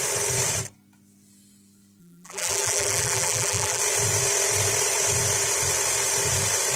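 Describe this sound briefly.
Industrial embroidery sewing machine running as fabric is stitched under its needle: a steady whir with a low, regular pulsing.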